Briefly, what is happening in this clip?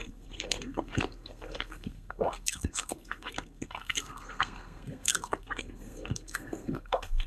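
Close-up eating sounds of a whole roast chicken being pulled apart by gloved hands: dense, irregular crackling of the skin and wet tearing of the meat, mixed with biting and chewing.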